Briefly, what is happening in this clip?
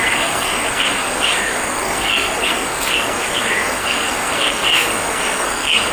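Night chorus of crickets and other insects: a steady high trill under many short, irregularly spaced chirps.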